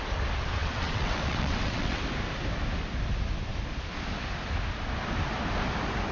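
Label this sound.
ocean waves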